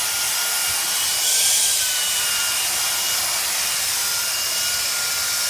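Cordless handheld vacuum cleaner running steadily with a high whine as its brush head is drawn over a basset hound's coat. The rush of air grows louder and the whine shifts in pitch briefly about one and a half seconds in.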